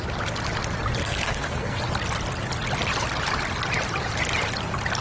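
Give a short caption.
Small waves lapping and splashing at the river's edge, irregular and ongoing, over a steady low hum.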